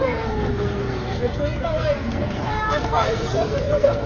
Hamburg, Deutschland - Children playing in the park
Grasbrookpark at 12AM. Children playing in a park, with the parents.
Hamburg, Germany, 19 April 2019, 12:00